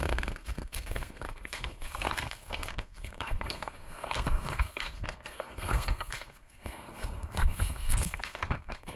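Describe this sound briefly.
Crinkly magazine pages being turned quickly one after another, each turn a sharp crinkling flip of the paper.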